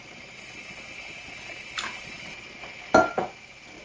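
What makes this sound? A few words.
pouring water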